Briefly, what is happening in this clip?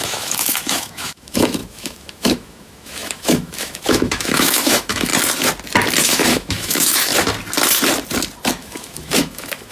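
Hands squeezing and pressing soft slime, giving dense irregular runs of sharp clicks and pops.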